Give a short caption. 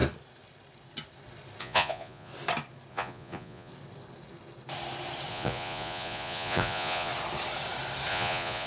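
Marinated chicken pieces sizzling in a metal pressure cooker pot as they are stirred with a wooden spatula, which scrapes and knocks against the pot.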